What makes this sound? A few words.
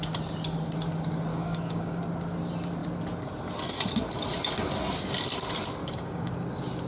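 soap cutter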